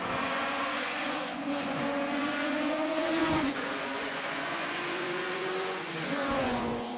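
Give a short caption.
Open-cockpit sports-prototype race car engines at high revs on a hill climb, the engine note repeatedly climbing, dropping and climbing again as the cars shift gears, lift for the bends and accelerate out of them.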